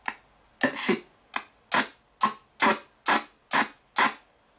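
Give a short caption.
Spirit box (ghost box) radio sweeping through stations.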